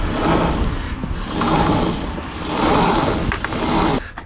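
Scraping and rubbing handling noise from hand work on a go-kart, in uneven swells, with a few sharp clicks.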